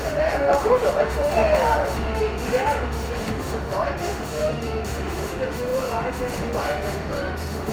Flughafen Tegel, Berlin Tegel Airport (TXL), Terminal C - dot matrix
a group of airport staff talking at the gate entrance. a needle printer buzzing and spewing out long band of paper.
Berlin, Germany, 3 April, 09:22